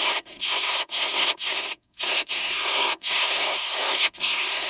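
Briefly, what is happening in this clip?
Makita 36V cordless chainsaw ripping along the grain of a dry apple log: the electric motor and chain tearing through the wood, cutting in and out again and again. Right after, the user puts this down to battery overload.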